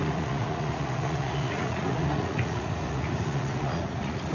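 Modstox stock car engines running as several cars circle the shale oval, a steady mixed engine noise with a few faint clicks.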